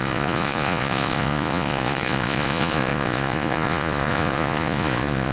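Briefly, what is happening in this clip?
Car ferry Ferry Tsurugi's engines running in a steady low drone as the ship leaves port, with wind on the microphone.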